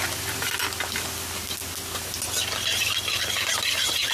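Panch phoron seeds crackling and sizzling in hot mustard oil in a pan, with a metal spoon clicking and scraping against the pan as it stirs them. The sizzle grows thicker about three seconds in.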